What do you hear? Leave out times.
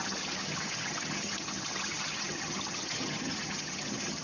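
Tomato and ground-beef sauce simmering and bubbling in a pan on a gas burner as green olives are stirred through it with a plastic spoon, a steady wet bubbling.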